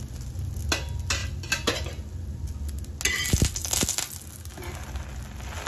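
Oil sizzling under bread sandwiches toasting on a flat iron tawa, with a steel spatula clicking and scraping on the pan a few times. About three seconds in comes a louder scrape and sizzle lasting about a second, as another sandwich is set down on the oiled pan.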